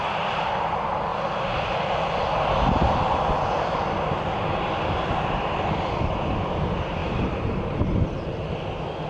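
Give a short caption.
Boeing 737-800's CFM56 turbofan engines, a continuous jet roar that swells and eases over the half-minute.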